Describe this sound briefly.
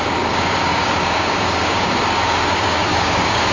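JR Hokkaido KiHa 183 series diesel train pulling away from a station, its underfloor diesel engines running steadily under power as the cars roll slowly past.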